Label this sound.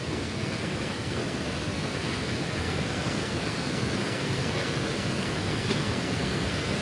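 hiss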